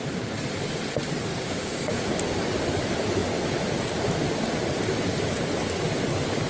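Small whole octopuses sizzling on a hot stone slab: a steady hiss. Two sharp knocks come in the first half.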